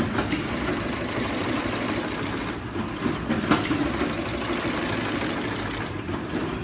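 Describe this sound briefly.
Automatic flat cable cut-strip-crimp machine running, its cutting and crimping mechanism clattering with repeated sharp clacks over a steady hum.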